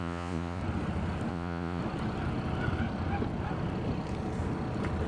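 Fishing boat's engine running steadily as a low, even rumble.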